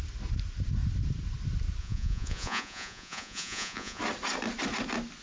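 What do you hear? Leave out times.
Thin sheet-metal gutter downspout being handled and fitted: a run of hollow clanks, taps and scrapes, some of them ringing briefly.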